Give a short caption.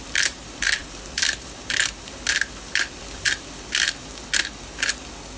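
Black pepper grinder being twisted over a pan of scrambled eggs, each turn giving a short crunch of peppercorns being ground.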